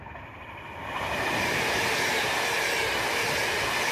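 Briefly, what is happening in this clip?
LNER InterCity 225 train (Mk4 coaches with Class 91 electric locomotive 91119 at the rear) passing close by on the near line.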